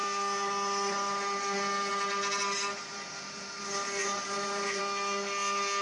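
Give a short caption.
Spindles of a 4-axis CNC wood carving machine cutting rotating wooden blanks into shaped legs: a steady, high motor whine with the hiss of the cutters in the wood.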